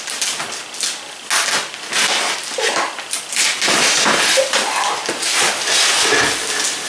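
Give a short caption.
A cardboard shipping carton being opened by hand and rummaged through: crinkling and rustling of packing material with many sharp clicks and knocks.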